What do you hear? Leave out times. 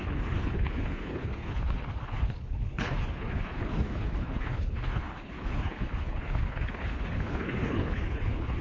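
Wind rumbling over an action camera's microphone and knobby tyres running on a dirt trail as a mountain bike rides singletrack.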